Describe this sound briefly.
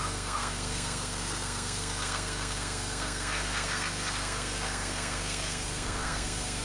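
Pressure washer running, its high-pressure jet spraying steadily against rusted steel pickup-bed parts and blasting loose rust and gunk, with the machine's steady hum underneath.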